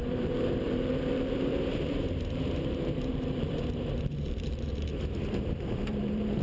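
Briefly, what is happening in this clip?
BMW 1 Series M Coupe's twin-turbocharged 3.0-litre inline-six, heard from inside the cabin, pulling hard under load on a fast lap. Its note rises and falls with speed through the corners.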